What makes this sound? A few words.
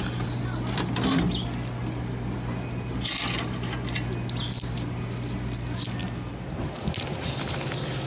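vending machine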